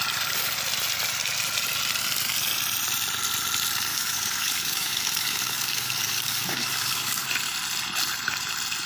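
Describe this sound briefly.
Water spurting in a thin, steady jet from a small leak in a black plastic water pipe.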